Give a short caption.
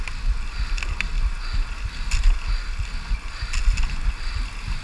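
Brompton folding bicycle riding along a cracked asphalt path, with irregular clicks and rattles from the bike over a steady hiss of tyres. Wind buffets the microphone with a constant low rumble.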